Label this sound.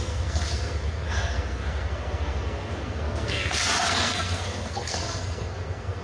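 vomiting water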